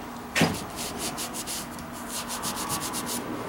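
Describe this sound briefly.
A cloth shop rag wiping and rubbing a removed front suspension control arm, in quick scratchy strokes.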